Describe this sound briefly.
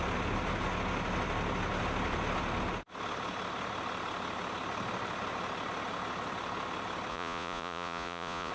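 A large vehicle's engine idling, a steady low hum.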